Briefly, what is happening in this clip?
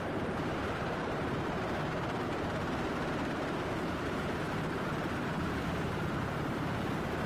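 MH-60 Seahawk helicopter hovering low over the flight deck: a loud, steady turbine and rotor noise with a rapid rotor beat.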